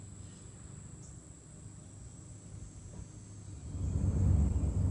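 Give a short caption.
Steady, high-pitched chorus of summer insects.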